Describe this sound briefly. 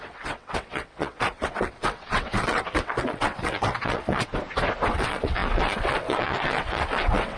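Footsteps scuffing and crunching on gritty rock and gravel, with rustling, in a fast, uneven string of short scrapes.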